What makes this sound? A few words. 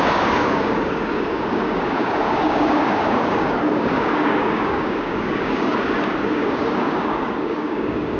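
wind noise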